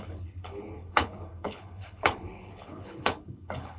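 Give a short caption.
Metal spoon mixing a stiff grated potato and cornflour mixture in a glass bowl: soft scraping.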